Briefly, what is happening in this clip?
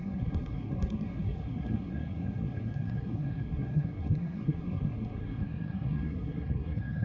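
Airbus A320 jet engines heard inside the cabin, running at low taxi power: a steady low rumble with a constant high whine.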